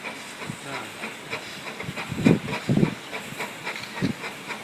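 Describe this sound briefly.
Narrow-gauge steam locomotive No. 6 Douglas hissing steam.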